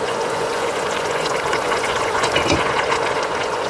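Food cooking on a stove: a steady hiss with light crackles, and one sharp click a little past the middle.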